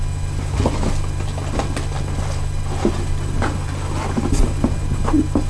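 Hands rummaging through items in a cardboard box: scattered light rustles, scratches and small knocks, over a steady low hum.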